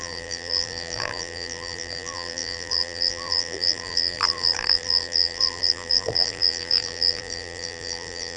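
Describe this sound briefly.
Night chorus of insects and frogs.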